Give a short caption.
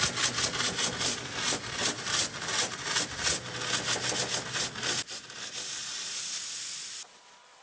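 Hopper-fed sandblaster blasting with compressed air.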